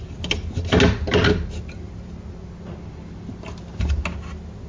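Fletching jig and its vane clamp being handled: a string of sharp clicks and knocks, the two loudest about a second in, then a duller knock about four seconds in as the clamp is set back on the arrow.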